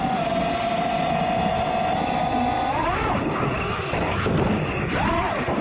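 FPV quadcopter's brushless motors whining at a steady pitch, then swooping up and down in quick rises and falls from about halfway through as the throttle is worked.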